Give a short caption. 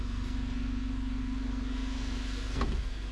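A Chrysler K-car driving, with a steady low rumble and hiss of road and wind noise and a steady hum.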